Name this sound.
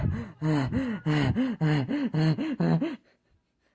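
voice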